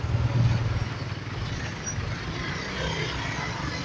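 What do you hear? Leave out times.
Jammed road traffic: the engines of buses, cars and trucks run in a steady low rumble.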